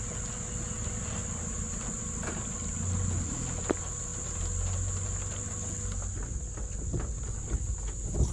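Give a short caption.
Lifted 2001 Honda CR-V's four-cylinder engine running low and steady as it crawls over a loose, rocky track.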